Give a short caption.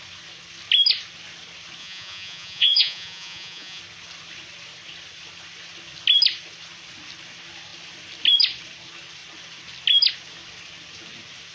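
A caged prenjak merah, a small rufous-headed prinia-type songbird, calling over and over.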